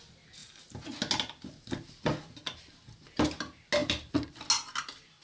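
Kitchenware clattering: utensils and dishes knocking and clinking in a dozen or so irregular knocks as canned zucchini is opened and handled.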